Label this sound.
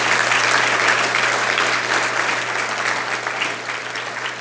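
applause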